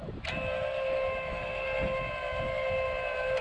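Lippert electric RV tongue jack's 12-volt motor whining steadily as it drives the jack. It stops briefly just after the start, then runs again for about three seconds before cutting off.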